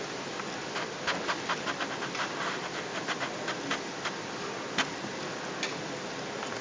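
A hushed meeting room held in a moment of silence: faint steady room hiss with scattered small clicks and ticks, most of them between about a half and four and a half seconds in.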